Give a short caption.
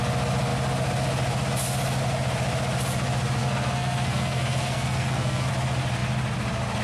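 EMD SD38-3 diesel road switcher running under load, a steady low hum, as it pulls a string of covered hoppers and moves off.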